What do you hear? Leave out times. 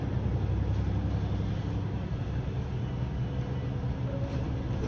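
MAN Lion's City A21 city bus running under way, heard from the cab.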